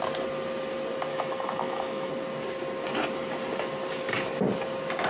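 Small plastic clicks and taps as plastic action figures are handled and pressed onto a plastic display base, with one louder knock about two-thirds of the way through. A faint steady hum runs underneath.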